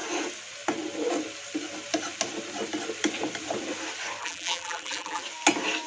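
Metal spoon stirring and scraping ground shallot-and-garlic spice paste frying in a granite-coated frying pan, with a soft sizzle under it. The spoon taps sharply against the pan every second or so, loudest about five and a half seconds in.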